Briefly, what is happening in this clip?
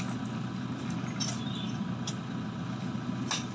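Steady low hum of a Toyota Hilux pickup's engine idling, with scattered sharp knocks and clicks as oil palm fruit bunches are handled with a hooked pole.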